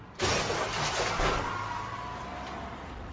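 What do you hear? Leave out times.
Road traffic collision.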